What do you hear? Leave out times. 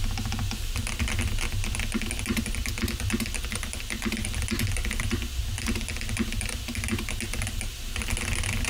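Continuous fast typing on an NK87 Entry Edition mechanical keyboard fitted with lubed and filmed Holy Panda tactile switches, Durock V2 stabilisers and a foam-modded case: a steady stream of keystrokes.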